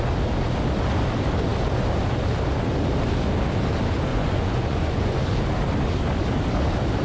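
Steady, loud road and wind noise from a moving 2018 Nissan Armada, heavy at the low end, with no change in pitch or level.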